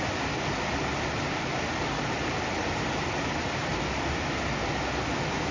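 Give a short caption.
Steady rush of water pouring out of culvert pipes into a stream.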